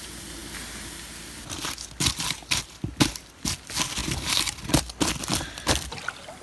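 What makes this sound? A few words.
campfire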